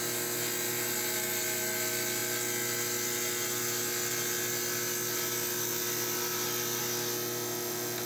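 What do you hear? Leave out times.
Cue lathe running with a tool cutting into a spinning maple cue handle: a steady motor whine.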